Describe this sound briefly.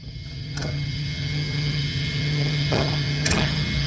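Electrical hum from an electric guitar rig, a 1964 Fender Vibroverb valve amp fed by a pedal board, idling with no notes played.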